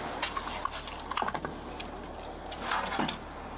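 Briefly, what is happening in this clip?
Handling noise and movement: scattered clicks, knocks and rustling at irregular moments over a steady low hum.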